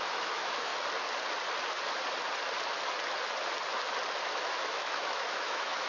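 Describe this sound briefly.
A small waterfall splashing into a shallow rock pool: a steady, even hiss of falling water that does not change.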